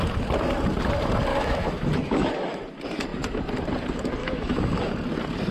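Mountain bike riding over a rough trail: tyre noise and rattling with a steady low rumble of wind on the microphone, and a sharp knock about two seconds in.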